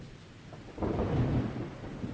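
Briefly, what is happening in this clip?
Thunderstorm.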